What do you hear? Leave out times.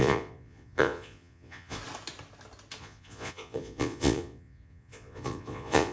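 Clear plastic airtight pasta canisters being handled on a stone countertop: lids clicked and pressed shut and containers set down with light knocks, with a plastic zip-lock bag of dried instant noodles crinkling in between.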